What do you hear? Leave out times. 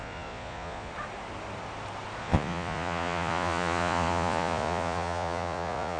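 Fireworks shells bursting.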